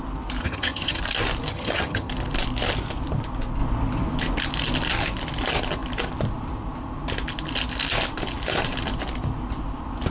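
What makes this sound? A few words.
card pack wrapper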